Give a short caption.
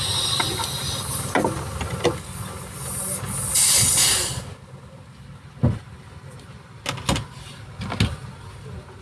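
Refrigerant (freon) gas hissing at the refrigerator compressor's charging tube while the sealed system is charged to find a leak.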